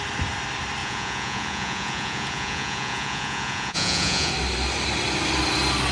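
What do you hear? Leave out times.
Mack MRU rear-loader garbage truck's engine running steadily at idle.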